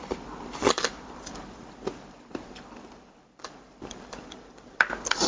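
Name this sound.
cutlery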